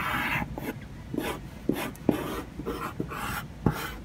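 Red colored pencil drawing on patterned paper: a faint scratching, one longer stroke at the start, then a series of short, quick strokes.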